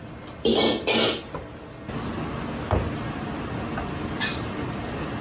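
Kitchen clatter: two short rattling sounds about a second in and a single sharp knock just before three seconds, over a steady background hum that starts about two seconds in.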